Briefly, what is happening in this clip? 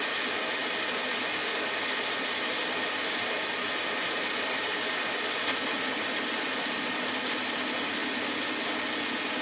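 Metal lathe running steadily, an insert tool taking a cut on a spinning round bar.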